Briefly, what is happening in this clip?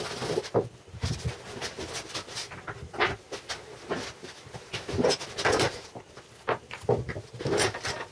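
Glued wooden parts and metal F-style bar clamps being handled on a workbench: scattered clicks and knocks as the pieces are set in place and the clamps' jaws are slid up and their screw handles tightened.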